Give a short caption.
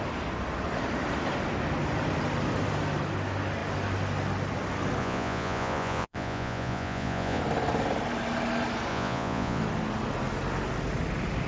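Road traffic: vehicle engines running over steady road noise.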